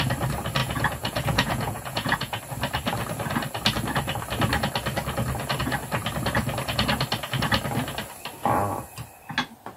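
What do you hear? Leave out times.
Wooden treadle spinning wheel running as yarn is spun, its flyer and treadle making a rapid, even clatter.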